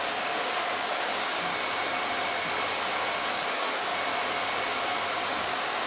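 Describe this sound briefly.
Miele canister vacuum cleaner running steadily: a loud, even rush of air with a thin high whine over it.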